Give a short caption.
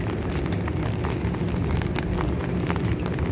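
Steady rain with a constant low rumble beneath it, and many scattered sharp ticks of raindrops striking close by.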